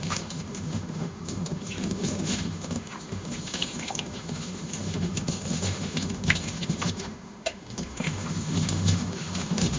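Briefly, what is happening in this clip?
Tap water running into a utility sink and splashing over a dirty shop-vac filter being rinsed and squeezed under the stream, with scattered drips and splashes.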